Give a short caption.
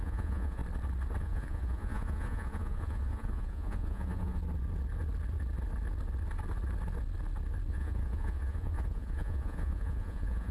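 Autocross car's engine running hard, heard from inside the stripped, roll-caged cabin as a loud, heavy low rumble.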